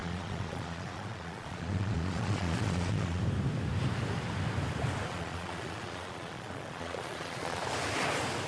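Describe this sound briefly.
Small ocean waves breaking and washing up a sandy beach.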